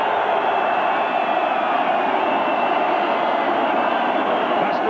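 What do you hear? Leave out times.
Large stadium crowd cheering and shouting, a steady dense wall of many voices with no single voice standing out.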